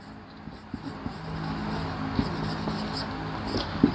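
Marker pen writing on a whiteboard: faint scratchy strokes that begin about a second in.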